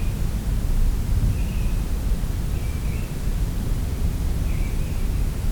Luttons, UK - inside church ... outside mistle thrush ...
Recording made inside a church of a mistle thrush singing outside ... lavalier mics in a parabolic ... background noise ...
Helperthorpe, Malton, UK